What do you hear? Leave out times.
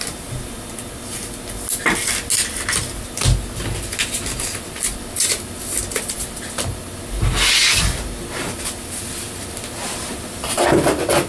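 Crinkling and tearing of trading-card packaging and plastic sleeves handled at a table, with small clicks and taps.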